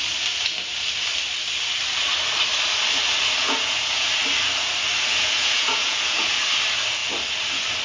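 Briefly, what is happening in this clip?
Potatoes, cauliflower and peas frying in oil in a kadai, sizzling steadily after a spice paste in water is poured in, while a spatula stirs and scrapes them around the pan. Scattered knocks of the spatula against the pan. This is the bhuna (kosha) stage of sautéing the vegetables with the spices.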